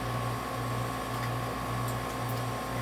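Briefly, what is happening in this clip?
Wire strippers working the ends of 14-gauge electrical wire.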